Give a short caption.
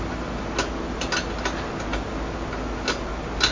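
Scattered light metallic clicks and taps from a hand tool working on a bicycle's rear brake fittings.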